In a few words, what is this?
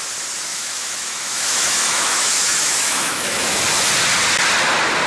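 flight deck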